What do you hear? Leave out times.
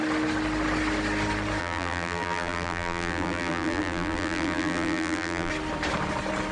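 Running noise of an express train heard from a passenger coach window at speed: wheels on rail and wind, with a steady hum.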